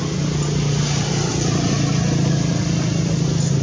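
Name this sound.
engine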